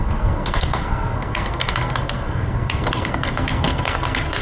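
Typing on a computer keyboard: a short, scattered run of keystrokes about a second in, then a quicker, denser run of clicks from about three seconds in.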